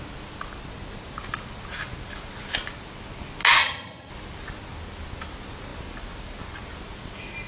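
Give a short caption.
Scattered plastic clicks and light knocks as the Microsoft Wireless Mobile Mouse 3500's plastic shell is pressed together and handled.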